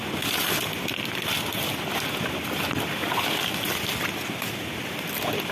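Footsteps through forest undergrowth: leaves rustling and stems crackling underfoot, with a couple of sharp snaps, one about three seconds in.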